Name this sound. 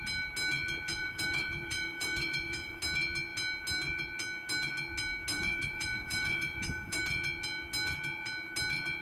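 crossing bell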